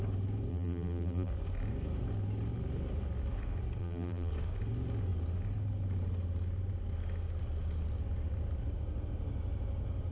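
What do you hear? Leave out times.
Off-road side-by-side UTV engine running steadily while driving a rough dirt trail, its low drone shifting up and down in pitch with the throttle.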